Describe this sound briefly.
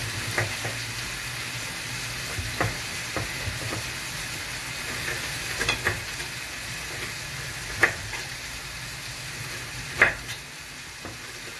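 A kitchen knife slicing through a cooked octopus and knocking against the wooden board underneath, about a dozen sharp knocks at irregular intervals, over a steady hiss.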